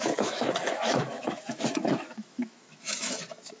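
Sealed cardboard hobby boxes of trading cards sliding out of an upturned shipping case and knocking onto the table and against each other: a quick run of knocks over the first two seconds, then a brief scrape of cardboard on cardboard.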